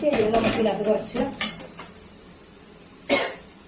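Slotted steel spoon scraping and clanking against an aluminium pot while stirring a shallot-and-coconut mixture on the stove. There is a quick run of scrapes in the first two seconds and one sharp scrape a little past three seconds.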